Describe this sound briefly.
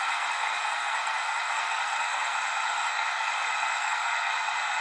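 Electric hydraulic pump of an RC model truck's folding loading crane running steadily while the crane lifts its load, a continuous high whirring hiss that holds the same level throughout.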